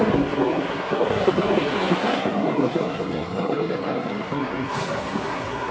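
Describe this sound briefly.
Single-deck buses and a car driving past on a street, with steady engine and tyre noise.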